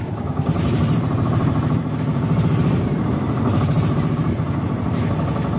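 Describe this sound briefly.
Small bangka outrigger boat's engine running steadily in a continuous rumble.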